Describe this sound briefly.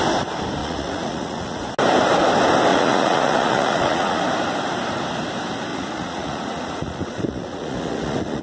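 Surf breaking and washing up on a sand and rock beach, a steady rushing that swells and fades with each wave.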